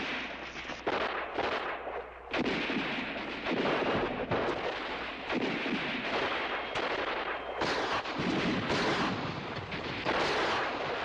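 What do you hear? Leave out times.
Sustained battle gunfire: many rifles firing at once in rapid, overlapping shots.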